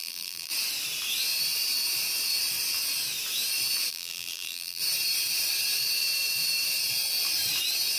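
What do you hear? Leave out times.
Small Fakon toy RC helicopter with stacked twin rotors, its electric motors whining high.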